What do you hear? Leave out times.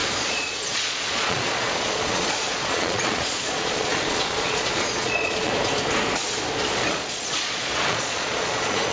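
Automatic bagging and palletising line running, with powered roller conveyors carrying a loaded pallet of bags. A steady mechanical clatter and hiss, broken by scattered clicks and brief high squeaks.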